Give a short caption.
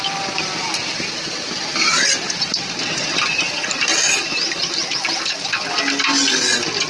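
A steel wire-mesh strainer clinks and scrapes against a stainless-steel kadai as fried boondi is scooped out of hot oil and drained. The oil drips and sizzles lightly underneath, with many short, sharp clinks scattered throughout.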